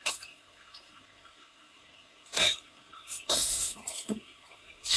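Skat playing cards being handled on a table: a few short snaps and a brief rustle as a card is drawn from the deck and laid into the spread, the sharpest snap about two and a half seconds in and another near the end.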